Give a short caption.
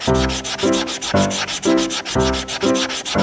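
Steady rhythmic background track of short changing notes over a low bass line, with a continuous scratchy, rubbing texture.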